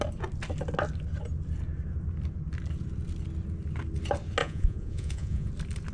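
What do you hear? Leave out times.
Knife work on a wooden cutting board while filleting fish.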